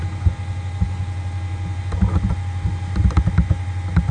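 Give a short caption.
Scattered short clicks and soft thumps from operating the computer, over a steady low hum.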